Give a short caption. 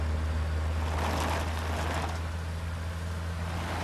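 A car driving, its engine running with a steady low drone.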